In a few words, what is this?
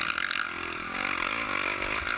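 quad engine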